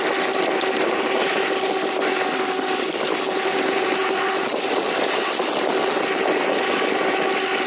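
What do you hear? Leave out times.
Cardboard pieces being handled on a desk: rustling and scattered light clicks over a steady hum.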